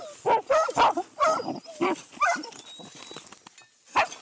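Hunting dog barking in a quick run of short barks at an agouti holed up in its burrow, then a pause and one more bark near the end.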